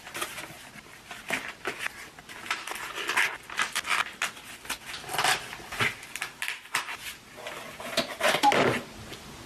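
Corrugated cardboard mailer box being folded by hand, with flaps bent along their creases and tabs tucked into slots. It makes an irregular run of scrapes, creaks and soft taps, loudest near the end.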